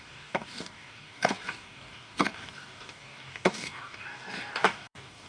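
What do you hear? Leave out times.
Knife cutting limes in half on a thick wooden chopping block: a long run of sharp, irregular knocks as the blade hits the wood.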